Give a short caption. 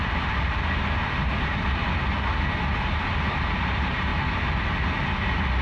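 Steady rush and rumble of an NMBS/SNCB passenger train running at speed, heard from inside the carriage, with a thin steady whine over it.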